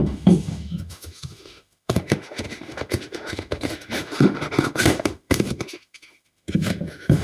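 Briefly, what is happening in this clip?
A boxed phone gimbal's cardboard packaging and plastic wrap being handled and unpacked by hand: irregular scraping, rustling and crinkling with sharp clicks.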